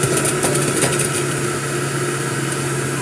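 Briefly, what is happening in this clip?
Electric centrifugal juicer running steadily with a motor hum while it grinds apples, carrots, lemons, limes and ginger. Louder grinding spells come several times as pieces are pushed in, and the motor's pitch dips now and then under the load.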